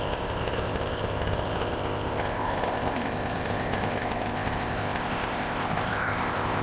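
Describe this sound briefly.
Several pneumatic jackhammers breaking up concrete at the same time: a continuous, loud, overlapping clatter that echoes in the tunnel.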